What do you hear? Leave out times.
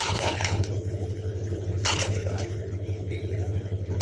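Metal spoon stirring potato cubes in a metal pot, scraping and clinking against the pot at irregular intervals.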